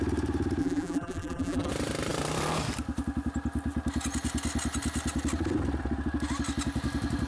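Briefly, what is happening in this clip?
Off-road dirt bike engine running at low revs under the rider.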